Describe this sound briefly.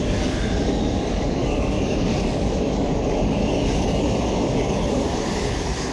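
Oslo Metro MX3000 electric train pulling out of a station: its traction motors whine, rising in pitch as it picks up speed, under a rumble of wheels on rail that builds as it passes and fades as it moves away.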